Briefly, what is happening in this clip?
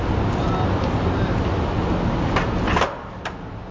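Steady low rumble of street and traffic noise.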